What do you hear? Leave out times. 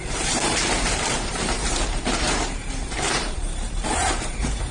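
Plastic packaging of salwar sets rustling as they are handled and pulled out, in a string of short swishes.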